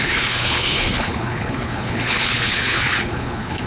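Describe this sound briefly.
PetZoom grooming brush being drawn through a cat's thick fur.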